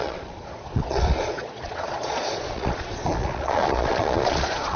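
Water splashing and sloshing as a swimmer strokes through a rock pool, with the loudest splash about four seconds in as he throws water up behind him.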